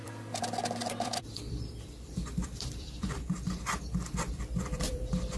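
Pen writing on the paper of a guestbook: faint, irregular scratching strokes and light ticks as a name is signed.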